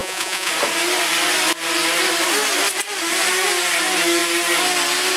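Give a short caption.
Small RC tricopter's brushless motors and propellers buzzing in flight, the pitch wavering up and down as the throttle is worked.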